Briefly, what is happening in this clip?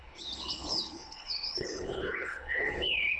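Small birds chirping and singing in short whistled phrases.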